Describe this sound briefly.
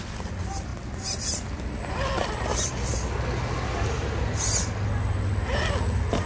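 Axial SCX10 RC rock crawler's small electric drivetrain running at crawling speed, a low hum that rises and falls as the throttle changes. Its tyres scrape and click over the rock.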